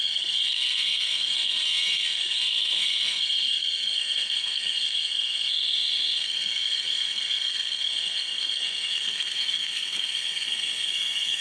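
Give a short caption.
Model NSWGR 442 class diesel locomotive's DCC sound decoder playing through its small onboard speaker: a steady, tinny engine sound.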